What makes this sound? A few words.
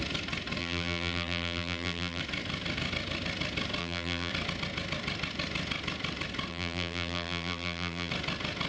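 tractor engine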